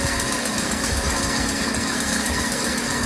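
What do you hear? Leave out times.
Encon ceiling fan running at speed: a steady motor hum with an irregular low rumble underneath.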